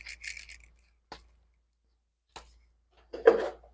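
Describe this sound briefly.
Handling noises at a workbench: irregular rustling and a few sharp clicks as gloved hands pick up and set down a multimeter and hand tools.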